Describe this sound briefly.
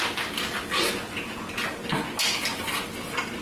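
Close-up chewing of a mouthful of corn on the cob: irregular soft crunches and mouth clicks.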